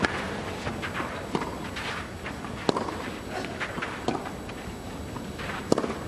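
Tennis rally on clay: sharp pops of the ball off the racket strings and its bounces, coming every second or so, with the players' shoes scuffing and sliding on the clay between shots.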